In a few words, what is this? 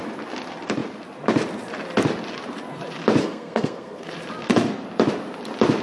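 fireworks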